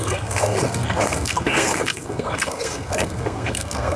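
Close-miked eating sounds: wet chewing and lip-smacking with many quick, irregular clicks as a handful of rice and egg curry is chewed and another is brought to the mouth.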